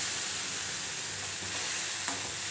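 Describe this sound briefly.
Coconut chutney paste sizzling in hot tempering oil, with mustard seeds and curry leaves, in a metal kadai. The hiss slowly dies down as a spoon stirs it, and the spoon clicks lightly against the pan now and then.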